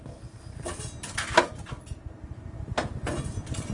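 Scattered metal knocks and light scraping at a hard drive destroyer's chute as debris is cleared out with its cleaning tool, over a low steady hum.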